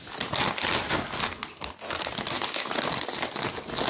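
Irregular crinkling and crackling rustle of a bag of Butterfinger candy-coated popcorn as a hand rummages in it.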